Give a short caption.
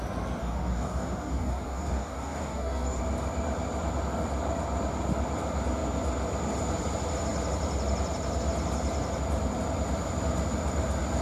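Maryland Midland diesel freight locomotives running slowly toward the listener with a steady low engine rumble. A thin, high wheel squeal on the curve holds.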